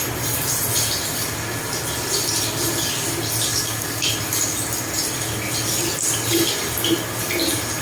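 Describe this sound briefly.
Water running from a shampoo bowl's handheld sprayer onto a person's hair as it is rinsed: a steady hiss with small splashes.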